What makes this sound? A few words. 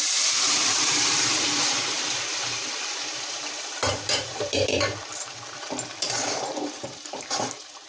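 cooking pan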